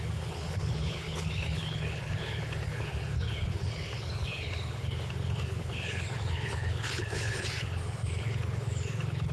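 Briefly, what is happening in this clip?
Several birds chirping and calling.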